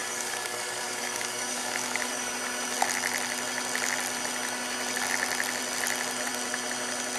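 Electric stand mixer running at a steady speed, its two metal beaters whipping fresh cream and sugar into whipped-cream frosting; a constant motor hum with a faint whine, the cream nearly stiff.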